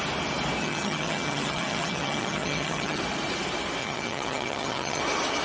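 Steady machinery noise with a faint high whine throughout, the kind made by industrial equipment running, here plausibly the induction weld preheat machine in operation.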